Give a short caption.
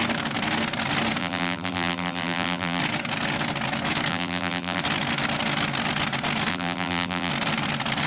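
Supercharged big-block Chevrolet V8 running on alcohol through open headers, on a test stand during the freshly built engine's first run.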